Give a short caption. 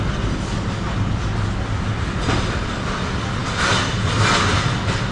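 Supermarket ambience.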